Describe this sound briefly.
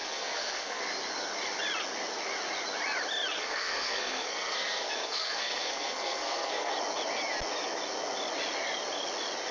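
Common terns calling at their nesting colony: many short, high calls over a steady hiss.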